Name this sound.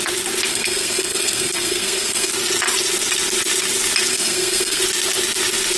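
sizzling food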